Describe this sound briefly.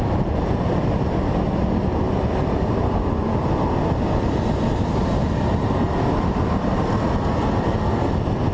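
Stock race car's engine running hard at racing speed around an oval track, a loud, steady racket of engine and rushing noise. The engine pitch climbs a few times as the car accelerates.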